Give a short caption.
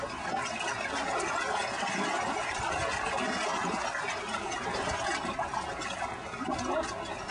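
Water splashing and churning as a swimmer moves through a lake, with many small irregular splashes.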